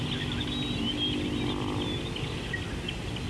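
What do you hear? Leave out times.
Many birds chirping continuously together in the bush around a waterhole, a dense, busy chorus of rapid high calls, over a faint low steady drone that shifts in pitch now and then.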